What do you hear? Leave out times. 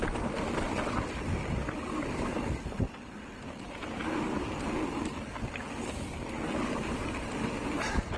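Wind buffeting the microphone over the rumble of a mountain bike's tyres running down a dirt trail.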